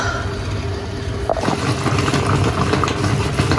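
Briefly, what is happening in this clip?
A pot of food bubbling at a boil.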